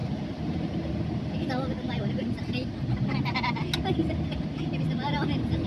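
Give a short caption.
Van engine and road noise heard from inside the moving cabin, a steady hum whose pitch shifts up and down as the van changes speed.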